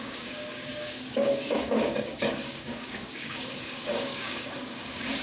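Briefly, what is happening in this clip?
Water running and pouring into a kitchen sink as a pot of boiled spaghetti is drained, steady for most of the time.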